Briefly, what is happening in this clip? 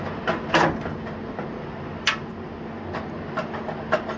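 Metal clanks and rattles as a snowblower attachment on a lift table is eased into position, with many irregular knocks over a steady low hum.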